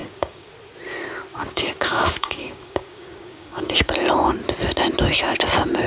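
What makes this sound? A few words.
whispering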